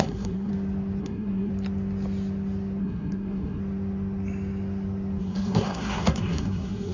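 A steady machine hum runs throughout, with a few faint cardboard scrapes and taps as a laptop's inner packing tray is slid in and out of its corrugated cardboard box, including two small ticks near the end.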